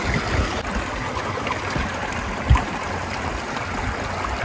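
Shallow mountain stream running steadily over stones, with a brief thump a little past halfway.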